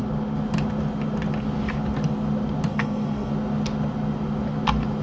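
Irregular clicks of a computer mouse and keyboard keys, about a dozen in a few seconds, over a steady low hum.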